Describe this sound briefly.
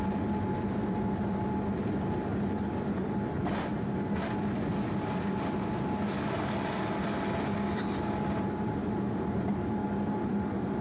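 Cabin noise of a Boeing 787-9 on its takeoff run: the Rolls-Royce Trent 1000 engines at takeoff power give a loud, steady drone with a constant hum, over the rumble of the wheels on the runway.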